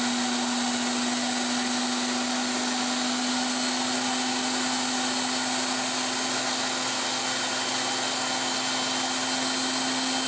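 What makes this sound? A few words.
tool post grinder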